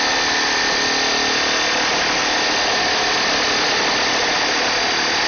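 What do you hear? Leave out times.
Makita 18V X2 LXT (36V) brushless cordless reciprocating saw cutting through pressure-treated 4x6 lumber in one continuous cut, the blade sawing at an even pace with a steady high whine over the cutting noise.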